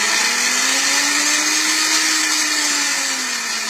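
Silver Crest SC-1589 multifunction blender running with an empty jar, a loud whirring whose motor pitch rises through the first two seconds and then falls back.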